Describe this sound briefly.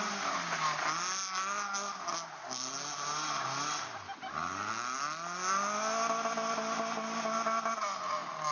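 A FSO Polonez Caro rally car's engine revving hard through several passes, its note climbing and dropping over and over as it accelerates, shifts gear and slows for corners.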